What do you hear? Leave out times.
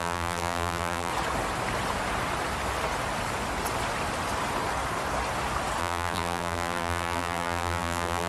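Fast-flowing river running past a sandy bank: a steady rush of water.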